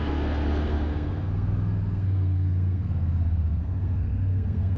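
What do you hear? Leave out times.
Can-Am ATV engine running while riding on a gravel road, with wind and tyre noise over the engine.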